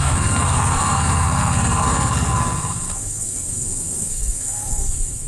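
Motorcycle engine idling with a steady, even pulse, its sound thinning a little about halfway through.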